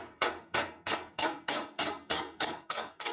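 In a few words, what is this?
hammer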